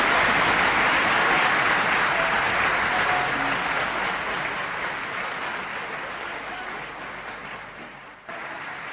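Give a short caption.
Concert audience applauding after a sung phrase.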